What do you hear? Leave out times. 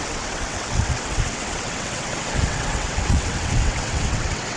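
Shallow stream water running and rippling over stones in a steady rush.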